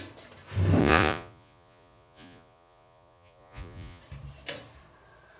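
Steel PC tower case (Fractal Design Define S2 Vision) being handled and turned on a wooden table: a loud clunk about half a second in, then a low thud and two sharper knocks between three and a half and four and a half seconds in.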